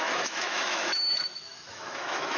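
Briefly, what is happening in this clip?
Automatic tube loader on a Duraturn 1530 lathe cycling.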